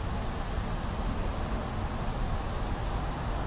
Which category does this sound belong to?
Soundscapes > Nature